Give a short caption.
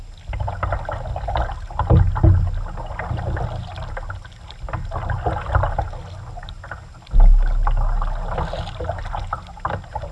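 Kayak paddling: paddle strokes swishing and splashing in the water.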